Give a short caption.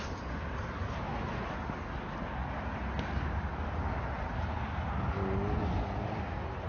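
Cars passing on a busy multi-lane road, a steady rush of tyres and engines.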